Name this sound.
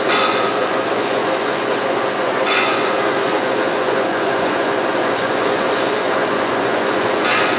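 factory machinery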